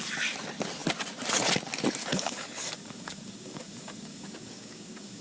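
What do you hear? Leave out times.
Phone handling noise against window blinds.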